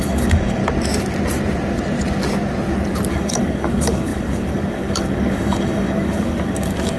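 A handful of light plastic and cardboard clicks and taps as a homemade jaws-of-life model worked by water-filled syringes is handled and tried out, the sharpest click a little past halfway, over a steady low hum.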